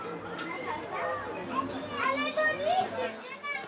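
Several voices shouting and chattering, some high-pitched, with a burst of louder calls a little after two seconds in.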